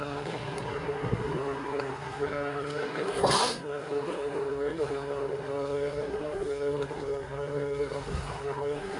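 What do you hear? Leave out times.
A steady machine drone with several fixed tones, engine-like, running evenly throughout.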